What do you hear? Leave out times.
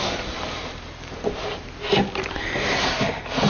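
A hand-dovetailed wooden drawer slid in and out of its cabinet opening, wood rubbing on wood in several swells with a few light knocks. It is a snug test fit, the drawer rubbing wherever it is still tight.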